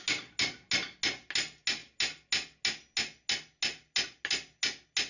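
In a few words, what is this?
hammer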